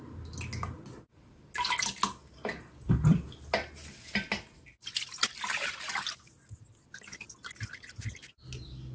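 Red-pepper-seasoned water-kimchi brine being poured through a fine mesh strainer into a stainless steel bowl, splashing and dripping. The sound comes in several short stretches that cut off abruptly.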